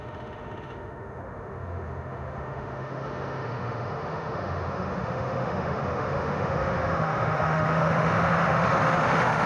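Helicopter approaching overhead, its engine and rotor noise growing steadily louder.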